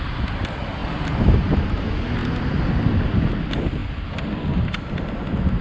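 Wind buffeting the microphone of a bicycle helmet camera while riding, a steady low rumble with a few faint light clicks.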